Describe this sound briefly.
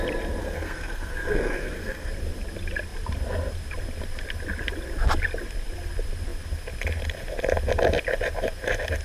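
Muffled underwater sound heard through a waterproof action-camera housing while snorkeling: a steady low rumble of moving water, with scattered small clicks and knocks and a few swelling surges.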